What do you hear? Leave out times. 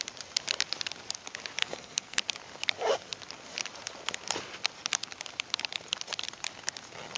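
Camouflage jacket fabric rustling and crackling, with irregular clicks throughout, as the jacket is handled and fastened by its zipper and velcro placket right at the microphone.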